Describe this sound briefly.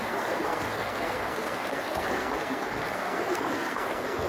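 Shallow stream running over stones, a steady gentle rushing of water.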